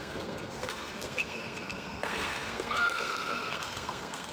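Badminton rally: rackets striking the shuttlecock with several sharp cracks, and court shoes squeaking on the floor, one longer squeak about three seconds in.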